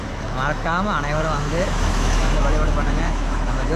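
A road vehicle passing close by: a low engine rumble and road noise swell to a peak about halfway through, then ease off.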